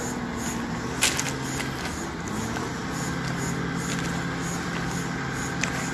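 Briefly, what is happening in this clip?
Heavy machinery engine running steadily.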